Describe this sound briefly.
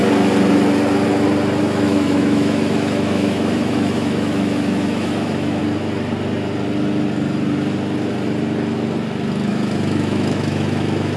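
Honda self-propelled walk-behind lawn mower's four-stroke engine running steadily while cutting grass.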